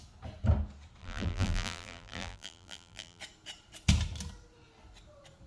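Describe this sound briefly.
Kitchen tap running into a stainless steel sink while bell peppers are rinsed and turned under the stream, with splashing and handling knocks.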